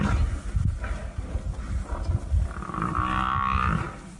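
Lions attacking a Cape buffalo: a loud, drawn-out animal call about three seconds in, lasting about a second, from the buffalo or a lion, with the tail of another call at the start and scattered low thuds throughout.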